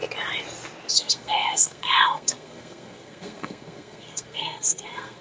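A woman whispering softly, two short runs of breathy whispered words: one about a second in and another near the five-second mark.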